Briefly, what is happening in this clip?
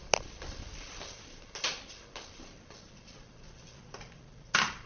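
Scattered light knocks and clicks of household handling.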